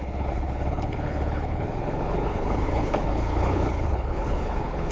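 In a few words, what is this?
motorcycle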